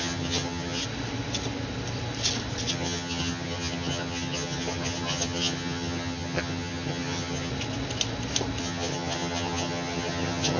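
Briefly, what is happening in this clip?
Soft scattered clicks, taps and rustles of paper and craft materials being handled at a work table, over a steady low room hum.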